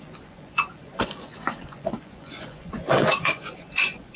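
A person chewing breakfast cereal close to the microphone: faint crunches, becoming sharper and more frequent, about two a second, after about three seconds.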